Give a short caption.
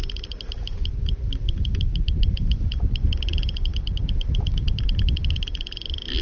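A spinning reel being cranked to retrieve a lure, its rotor and gears giving a fine, fast-ticking high whir that stops briefly and starts again. Gusts of wind buffet the microphone in uneven low rumbles throughout.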